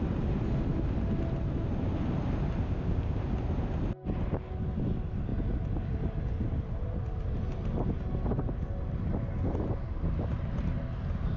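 Wind buffeting the microphone: a loud, steady low rumble, broken by a brief dropout at a cut about four seconds in.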